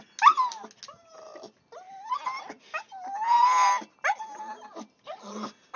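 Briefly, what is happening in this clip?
Staffordshire bull terrier puppy crying to be let back in: a string of high whines and yelps that bend up and down in pitch.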